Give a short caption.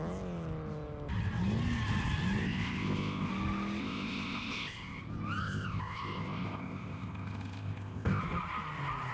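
Drift cars sliding, their engines revving up and down over and over while the tyres squeal in long, steady screeches. The sound changes abruptly several times, as if separate drift passes were cut together.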